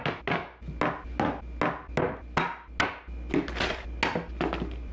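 A quick run of about fifteen sharp knocks at uneven spacing as a wooden cutting board, food cans and jars are set down one after another on a countertop.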